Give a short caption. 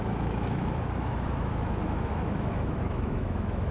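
Go-kart engine running hard, heard from on board the kart. Its pitch rises and falls in repeated sweeps as the kart accelerates out of corners and slows into them.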